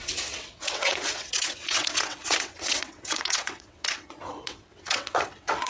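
Plastic popcorn packet crinkling as it is handled in the hand, a run of short, irregular crackles.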